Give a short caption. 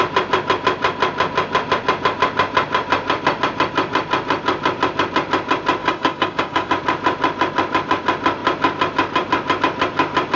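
Hydraulic breaker hammer on a Kobelco excavator pounding rock.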